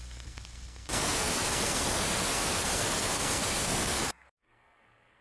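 A loud, even burst of white-noise static, like a detuned television, starting about a second in and cutting off suddenly about three seconds later. Before it there is a lower crackling hum, and after it a fainter hiss that fades away.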